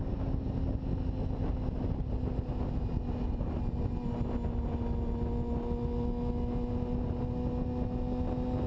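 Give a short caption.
1992 Honda CBR250RR's inline-four engine running steadily at high revs through a Musarri aftermarket exhaust while cruising.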